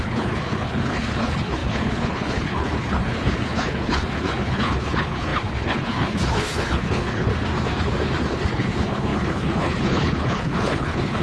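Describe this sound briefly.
Canadian National train rolling past at a steady level, its wheels clicking rapidly over the rail joints.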